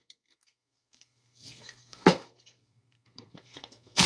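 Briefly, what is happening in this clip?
Parts of a partly dismantled angle grinder being worked apart by hand: a series of separate clicks, knocks and short scraping slides of metal and plastic as the gear head and armature are pulled out of the motor housing.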